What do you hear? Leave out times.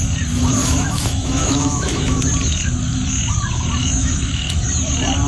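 Countryside ambience: scattered short animal calls, birds among them, over a steady low background noise.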